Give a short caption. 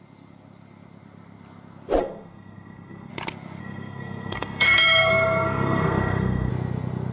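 A motorcycle approaches and passes.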